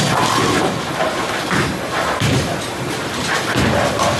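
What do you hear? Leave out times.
Bowling alley din.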